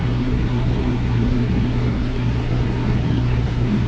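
Steady hum of a small electric motor over an even hiss, unchanging throughout.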